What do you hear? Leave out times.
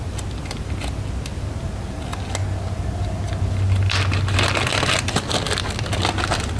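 Small clear plastic parts bag crinkling as it is handled.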